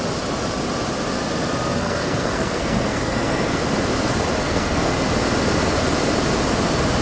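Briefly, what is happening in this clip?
A Eurocopter EC135 rescue helicopter's twin turbine engines spool up on the ground as the rotor runs up to speed before takeoff.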